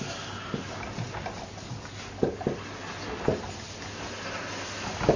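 Marker writing on a whiteboard: a series of short, faint, irregular strokes as words are written, a little louder near the end.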